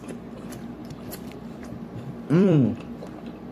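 A man chewing a mouthful of taco, with faint small clicks of chewing, and a short hummed 'mmm' about two and a half seconds in that rises and then falls in pitch.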